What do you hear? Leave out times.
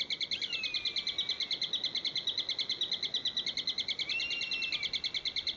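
Bird calls.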